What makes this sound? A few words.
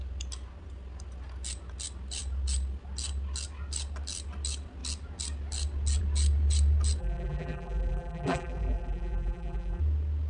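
ratchet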